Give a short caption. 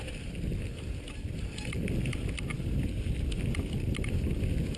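Wind buffeting the microphone of a moving action camera, a steady low rumble with frequent small clicks and rattles as the camera jostles along a rough dirt trail.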